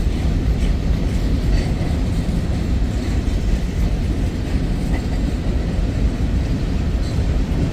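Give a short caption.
Freight cars of a Norfolk Southern manifest train rolling past, a steady heavy rumble of steel wheels on rail.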